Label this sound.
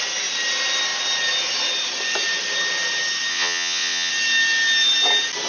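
bandsaw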